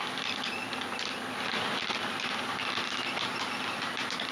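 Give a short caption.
OO gauge model of a Class 375 Electrostar running slowly, its wheels giving faint, irregular clicks and ticks over the rail joints and pointwork.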